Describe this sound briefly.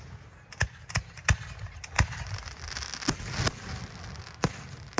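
Aerial fireworks shells bursting.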